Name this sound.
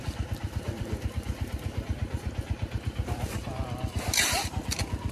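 engine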